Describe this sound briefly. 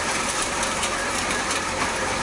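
Multi-crop thresher running steadily while shelling maize, a continuous mechanical clatter with a steady hum.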